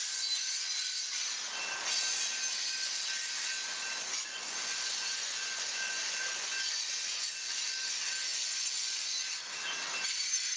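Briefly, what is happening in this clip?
Loaded coal hopper cars rolling past: steel wheels on rail make a steady, harsh scraping with thin squealing tones running through it, dipping briefly now and then.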